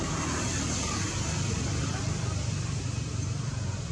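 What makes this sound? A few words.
traffic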